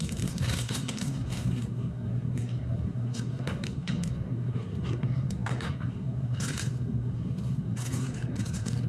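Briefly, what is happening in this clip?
Crinkling and rustling from handling things off the table.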